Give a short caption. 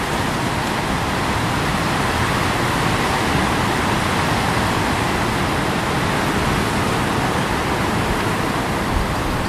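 Steady rushing wind, loud and even throughout.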